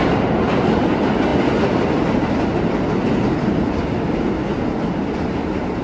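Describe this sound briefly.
New York City subway train moving through the station on the track beside the platform: loud, steady rail and wheel noise that starts abruptly a moment in.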